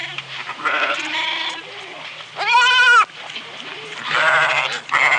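Goats bleating repeatedly, about five calls in turn, the loudest a clear, quavering bleat about two and a half seconds in.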